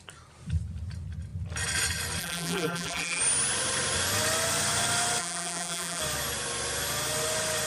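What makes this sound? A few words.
drill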